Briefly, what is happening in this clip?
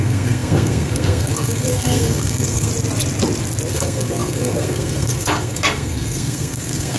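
Parathas frying in oil on a large flat iron griddle, a steady sizzle.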